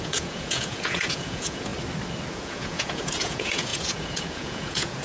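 Light handling sounds as a small paper card is set down and moved into place on a sheet of paper: a scattering of short, sharp clicks and taps, bunched about half a second in and again around two and a half to three and a half seconds in, with the clinks of a metal chain bracelet on the moving wrist.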